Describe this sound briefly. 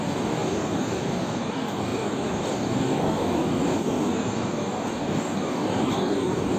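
Steady heavy-machinery rumble in a hydro powerhouse, swelling and easing slowly, with no clear strikes or knocks.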